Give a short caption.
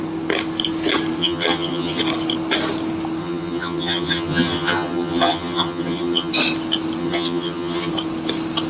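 Close-miked chewing of crispy fried Indonesian snacks (gorengan).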